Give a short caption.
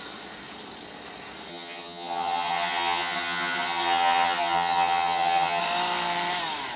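Two-stroke chainsaw carving into a wood log, running at high revs.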